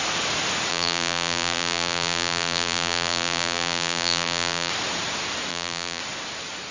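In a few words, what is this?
waterfall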